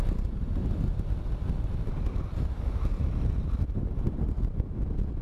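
Wind buffeting the microphone of a motorcycle-mounted camera while riding at city speed, a low gusting rumble. The Honda NC750X's parallel-twin engine and the tyres run underneath it.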